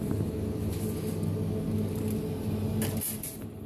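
Steady low mechanical hum of supermarket refrigerated display cabinets, with a brief rustle or knock near the end.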